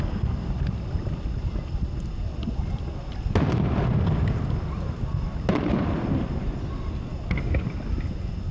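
Aerial fireworks shells bursting: sharp booms about three and a half and five and a half seconds in and again near the end, each trailing off in a lingering low rumble, over a steady low background noise.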